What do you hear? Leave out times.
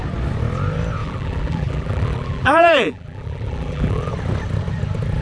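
Trials motorcycle engine revving in bursts as the bike is ridden up over boulders in a stream bed.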